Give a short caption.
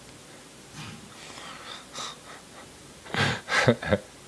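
A man's soft breathy laughter: faint breaths.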